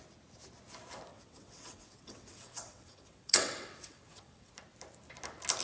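Allen key ticking against small screws as they are backed out of an aluminium cap, with one sharp metal click about three seconds in and a short cluster of clicks near the end.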